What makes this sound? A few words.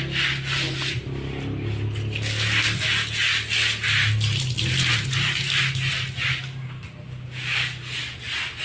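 scrub brush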